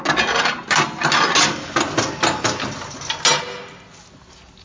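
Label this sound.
dicer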